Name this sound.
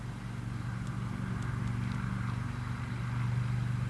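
vehicle engine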